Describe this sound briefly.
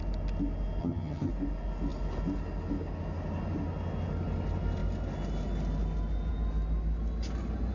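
Diesel-electric freight locomotives running close by: a deep rumble with a steady low pulse that slowly fades.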